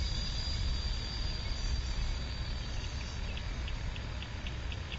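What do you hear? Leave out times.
Fly reel's click ratchet ticking as line is pulled off the spool.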